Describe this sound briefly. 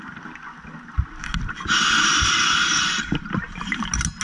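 Diver breathing underwater through a scuba regulator.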